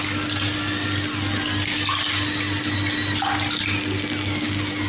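Steady hiss of thin regag flatbread cooking on a hot round metal griddle over a gas burner, with a low hum underneath and a few short crackles.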